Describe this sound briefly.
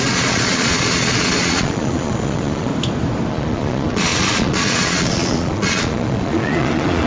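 Compressed air hissing from a pneumatic tire-changing machine as its controls are worked.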